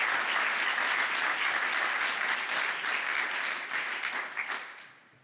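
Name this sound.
audience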